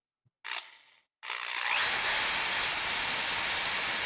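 Electric drill spinning up about one and a half seconds in, after a brief rustle of handling: its motor whine rises quickly and then runs steady and loud at full speed. It is spinning a carburetor jet held in its chuck so that a guitar string can be run through the jet to clean it.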